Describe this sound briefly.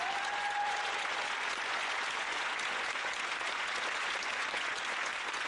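Large audience applauding.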